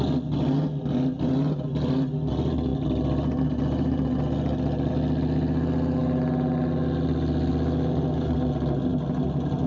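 LS V8 engine in a Honda Accord hatchback running as the car drives slowly, with a deep, steady exhaust note that is uneven for the first two or three seconds before settling.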